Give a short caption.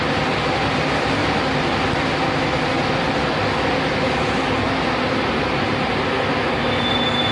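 Steady, loud rumble of a city bus engine running close by.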